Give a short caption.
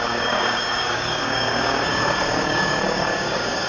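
Frenzy 600E electric RC helicopter on a 5S pack flying overhead: a steady high motor whine over the whir of the rotor blades, swelling and dipping a little as it moves about.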